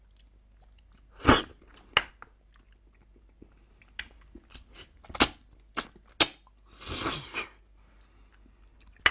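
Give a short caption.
Close-miked eating sounds of beef bone marrow being sucked from the bone and chewed. They come as separate sharp wet smacks with quiet gaps between.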